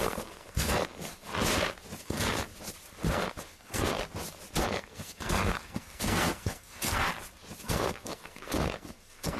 Foot steps in snow
footsteps, walking, snow, steps, Foot